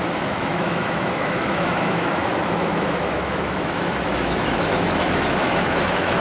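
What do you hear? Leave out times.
Airbus A321's jet engines running at taxi power: a steady rushing noise.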